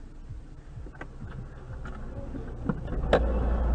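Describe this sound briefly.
Traffic noise heard from inside a car.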